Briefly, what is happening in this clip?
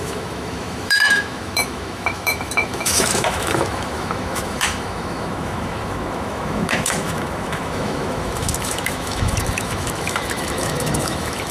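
Handling sounds.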